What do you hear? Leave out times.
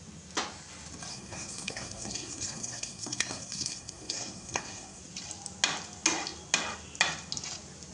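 Cumin and mustard seeds sizzling in hot oil in a pan while a wooden spatula stirs them.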